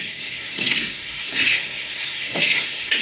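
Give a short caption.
Metal spatula scraping and tossing grated coconut with urap spice paste around a metal wok as it is dry-fried.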